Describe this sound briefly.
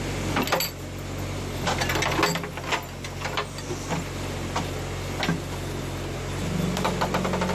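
John Deere 310A backhoe's engine running steadily while the bucket digs at a stump.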